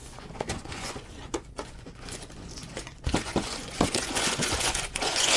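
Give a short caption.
Plastic wrapping of a trading card box and its packs crinkling and tearing as they are opened, in irregular bursts. A few sharp knocks come between them.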